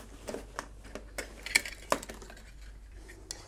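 Light handling noises as an ironed shirt is lifted and put on a coat hanger: a scatter of small clicks and knocks, the sharpest about two seconds in, with soft rustling of cloth.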